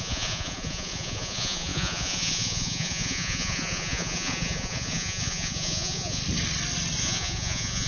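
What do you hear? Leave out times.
A narrow jet of water from a hose spray nozzle hissing steadily as it hits wet soil in a planting bag, washing the soil away.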